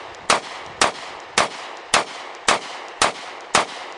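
Glock Model 30 compact .45 ACP pistol fired in a steady string, about two shots a second, eight shots evenly paced.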